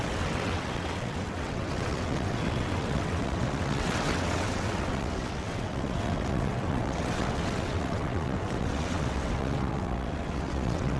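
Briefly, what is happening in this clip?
Wind rumbling on the microphone over harbour water, swelling in gusts several times.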